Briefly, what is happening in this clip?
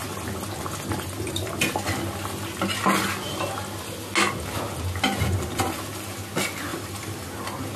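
A slotted metal ladle stirring chicken korma gravy in a metal kadhai, the gravy faintly sizzling, with a few sharp clacks of the ladle against the pan.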